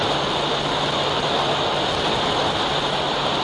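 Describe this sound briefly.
Steady wind rush and engine noise from a Honda Gold Wing motorcycle cruising at highway speed, with an even low drone under it.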